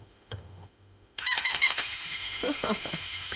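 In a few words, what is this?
toy dog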